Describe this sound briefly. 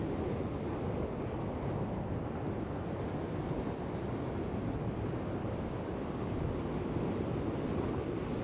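Sea waves breaking and washing over shoreline rocks.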